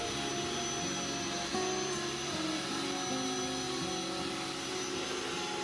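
Long-reach electric drywall sander running steadily against a plasterboard ceiling, its sanding head and vacuum dust-extraction hose making an even whine and rush of suction.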